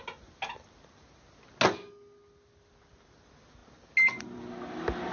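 A few light clicks, then the microwave oven door shut with one loud clunk about one and a half seconds in. Near the end a short beep and the oven starts up with a steady running hum.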